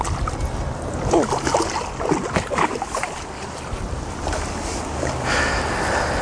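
Wind rumbling on the microphone, with water splashing as a hooked carp thrashes at the bank; the splashing is most lively in the first half.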